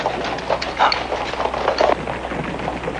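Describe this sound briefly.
Hoofbeats of several cavalry horses on a dirt street, an irregular run of dull clops.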